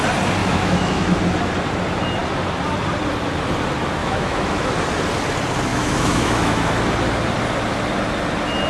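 Street traffic noise as vehicles drive past, a pickup truck among them. About nine seconds in the sound changes abruptly to the steady hum of an idling engine, from a Nissan rescue SUV standing close by.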